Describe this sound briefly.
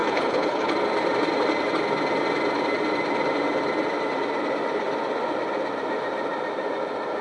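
Sound decoder in a model Class 37 diesel locomotive playing the Legomanbiffo West Highland Class 37 sound file through the model's speakers: the simulated English Electric diesel engine running at a standstill.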